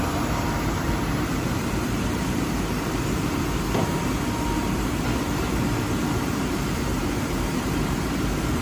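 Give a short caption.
Costa S-series wide-belt sanding machine and surrounding woodworking machinery running with a steady noise and a strong low rumble.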